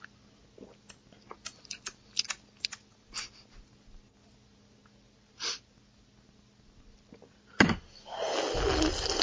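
Close-miked mouth and breath sounds: a run of small wet clicks and smacks, a short breathy puff, then a sharp burst and a loud breathy vocal outburst near the end.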